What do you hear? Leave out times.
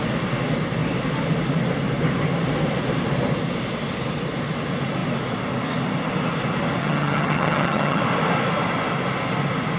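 Freight train of tank-container and swap-body wagons rolling past on a curve: steady wheel and rail noise.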